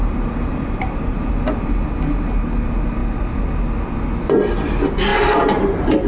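A plastic scraper scraping thick gelato base out of a stainless steel pan into a batch freezer's hopper. There is a sharp knock about two-thirds of the way in, followed by several rubbing scrape strokes, all over a steady low hum.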